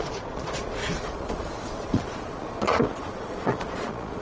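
Wooden knocks as a cedar top plate is set down and worked into place on top of the sauna's cedar wall panels: about four separate knocks, starting about two seconds in, one of them a quick double.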